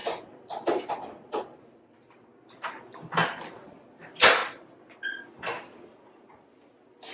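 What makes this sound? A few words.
knocks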